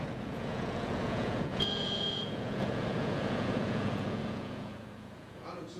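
Road traffic: a large truck and cars passing close by, the noise swelling and then fading away near the end. A brief high-pitched tone sounds about one and a half seconds in.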